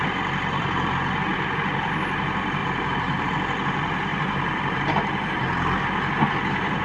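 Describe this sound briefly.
JCB 3DX backhoe loader's diesel engine running steadily while the backhoe digs, with a few faint knocks.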